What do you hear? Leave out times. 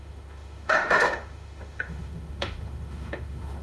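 Kitchen cookware and utensils knocking.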